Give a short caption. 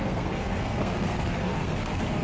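A dense, unbroken barrage of firework explosions, so many blasts so fast that they merge into one loud, steady rumble.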